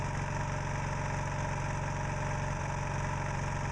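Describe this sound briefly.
Powered parachute's engine and propeller idling steadily.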